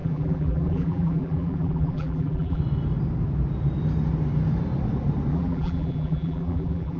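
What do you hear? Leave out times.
Steady engine and road hum heard inside a Tata car's cabin in slow city traffic.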